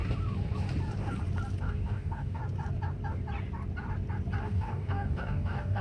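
Bantam hen clucking in a rapid, even run of short clucks, about four a second, starting a second or two in and still going at the end.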